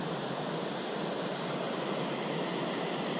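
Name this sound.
running water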